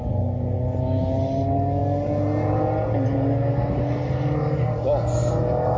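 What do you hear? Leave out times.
Sports car engine heard from trackside at a distance, holding a steady note whose pitch climbs slowly as it accelerates.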